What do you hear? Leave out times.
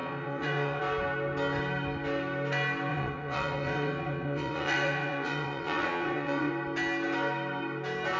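Three swinging church bells, cast by Otto in 1964 and pitched C-sharp, F-sharp and A-sharp, ring together as a partial peal. Their strikes overlap continuously in an irregular pattern, with a steady hum underneath.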